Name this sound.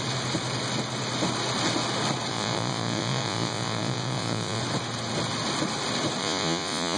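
rain on car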